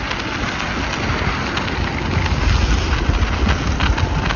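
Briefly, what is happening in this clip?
Wind buffeting the microphone while riding a bicycle on a snowy path, over a steady hum of road traffic, with several short sharp clicks.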